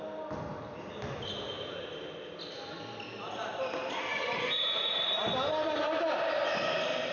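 Basketball being bounced on the court floor during play, echoing in a large gym, with players' and spectators' voices that grow louder from about halfway through.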